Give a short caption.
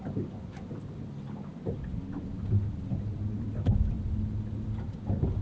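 Wind rumbling on the microphone and water lapping against the boat's hull.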